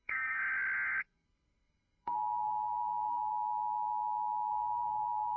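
Emergency Alert System broadcast: a roughly one-second burst of SAME header data tones encoding the Child Abduction Emergency, then, about one and a half seconds in, the steady two-tone EAS attention signal (853 and 960 Hz sounded together) begins.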